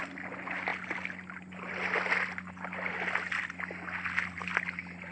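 Footsteps wading through shallow floodwater and wet grass: a run of uneven sloshing splashes.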